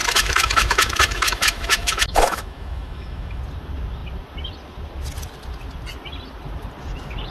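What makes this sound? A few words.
spreader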